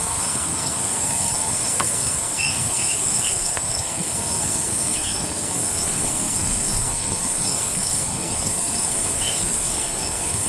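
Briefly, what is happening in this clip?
Insect chorus.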